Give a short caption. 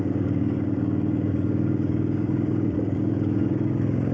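1965 Harley-Davidson XLCH Sportster's air-cooled Ironhead V-twin running under way, its exhaust note mixed with the valvetrain clack and rattles that are usual on this engine.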